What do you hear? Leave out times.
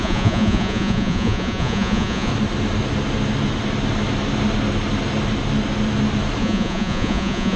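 Steady rush of airflow over the canopy of a Schweizer SGS 1-26E glider in flight, an unpowered sailplane with no engine sound, with a steady low hum beneath it.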